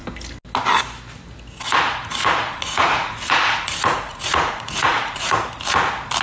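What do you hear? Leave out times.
Cleaver chopping shallots on a plastic cutting board.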